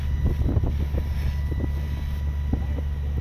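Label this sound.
wind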